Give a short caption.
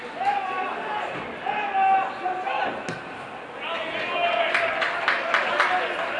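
Footballers shouting and calling to one another on the pitch, with occasional sharp thuds of the ball being kicked. There is no crowd noise, as the stands are empty.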